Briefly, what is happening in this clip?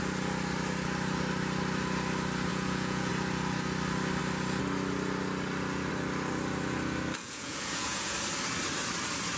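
Simpson MegaShot gas pressure washer's Honda GC190 engine running steadily.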